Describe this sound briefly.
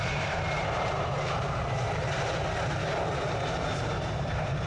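Jet airliner's engines at takeoff power.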